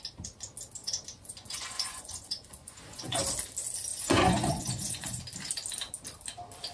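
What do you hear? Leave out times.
Breaded pork chops frying in a cast-iron skillet as they are laid in, a slow crackle of small pops and ticks.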